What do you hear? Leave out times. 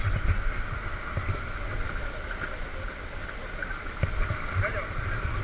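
Irregular muffled low rumbling and light bumps of wind and handling on a body-worn camera's microphone, over a faint steady high hum, with faint voices in the background.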